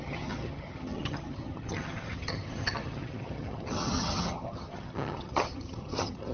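People eating at a table: spoons and chopsticks clicking against bowls and a metal tray, with chewing and a loud slurp about four seconds in and another near the end.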